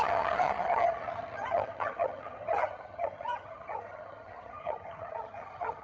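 Dogs at a flyball race barking, a rapid string of short, sharp barks about one to two a second, over the steady hubbub of a crowd in a large hall.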